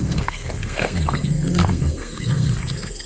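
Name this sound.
lion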